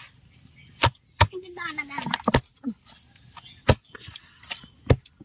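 Hands slapping and pounding a freshly fried paratha on a wooden board to crush it into flaky layers for petai paratha. There are six sharp slaps at irregular spacing, the first right at the start.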